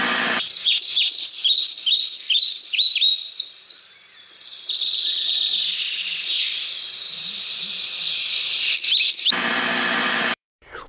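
About a second of TV static hiss, then birds chirping: a run of quick, falling chirps about two a second, followed by denser chirping. The static hiss comes back near the end and cuts off suddenly.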